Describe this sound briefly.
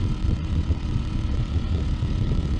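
Dirty Hand Tools 800-watt inverter generator running steadily at an even, not too loud engine note.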